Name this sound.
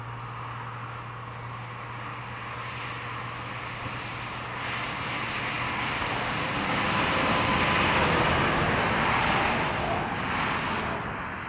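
road traffic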